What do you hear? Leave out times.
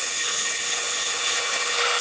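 AC TIG welding arc on aluminium plate, fed by a PrimeWeld TIG 325X, buzzing steadily as a bead is laid. The arc's sound changes abruptly several times between a harsher hiss and a cleaner, higher buzz.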